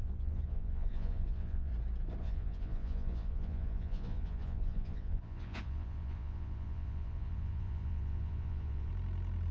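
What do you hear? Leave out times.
Dump truck engine running with a heavy, rattling rumble.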